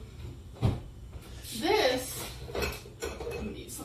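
Kitchen clatter as food is taken out of a fridge: a sharp knock about a second in, then light clinks and rummaging, with a short vocal sound near the middle.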